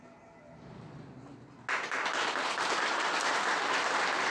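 Audience applauding, breaking out suddenly about two seconds in and then going on as loud, dense clapping.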